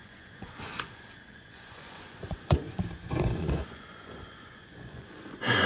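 A single sharp knock about three seconds in, the loudest sound, with low scuffing and rumbling just after it and a short breathy rush of noise near the end.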